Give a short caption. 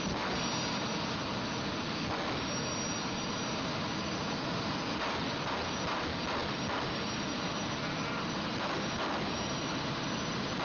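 Jet dragster's turbojet engine running at full noise while standing in place.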